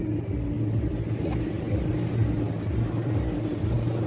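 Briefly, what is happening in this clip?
A steady low rumble with a constant hum underneath, flickering at the bottom end, and nothing sudden over it.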